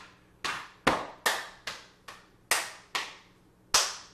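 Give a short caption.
A stepping routine performed at full speed.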